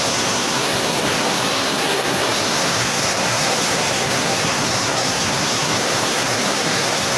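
Steady rush of water pouring over the cascades and into the stream of a waterfall.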